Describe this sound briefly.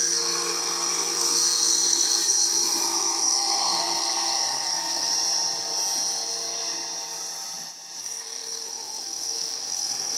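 Align T-Rex 450 electric RC helicopter in a scale Hughes 500 fuselage flying: a steady high-pitched whine from the motor and rotor head over the blade noise. Its level falls as it climbs away and rises again.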